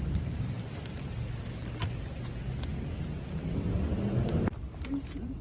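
Rain pattering on a clear plastic umbrella held overhead, with scattered sharp drop taps over a heavy, steady low rumble. The sound changes abruptly near the end.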